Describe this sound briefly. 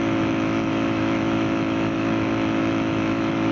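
Small 35 cc four-stroke single-cylinder engine of a lightweight bicycle-based motorcycle running steadily at one even pitch.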